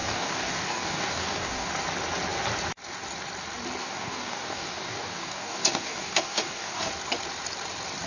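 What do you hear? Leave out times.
Mustard-paste gravy bubbling and sizzling in a frying pan with fried hilsa steaks in it, a steady hiss broken by occasional sharp clicks and pops.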